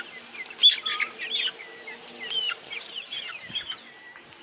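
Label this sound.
chicken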